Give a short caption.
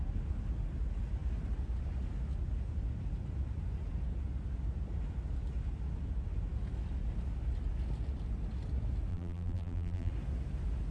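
Ferry under way, heard from its open stern deck: a steady low rumble of engine and churning wake, mixed with wind on the microphone.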